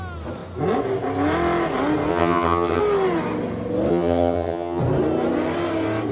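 Rally raid 4x4 car engine revving hard as the car passes close, its pitch climbing and dropping over and over with the throttle and gear changes.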